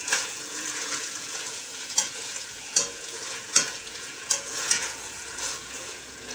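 White beans in pepper paste and oil being sautéed and stirred in a stainless steel pot: a steady frying sizzle, with a metal spoon scraping and knocking against the pot at irregular moments every second or so.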